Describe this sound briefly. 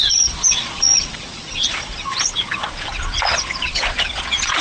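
Small birds chirping.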